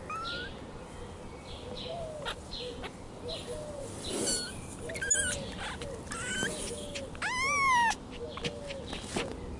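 Outdoor animal calls: many short chirps and upward-gliding whistles, a sharp click about four and a half seconds in, and one louder drawn-out call that rises and then falls in pitch a little before the end.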